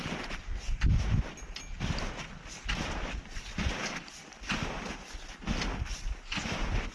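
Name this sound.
footsteps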